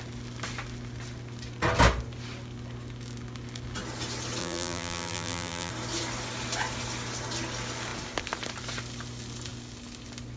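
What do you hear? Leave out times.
Beaten eggs sizzling gently in a nonstick frying pan over low heat as they set into an omelet.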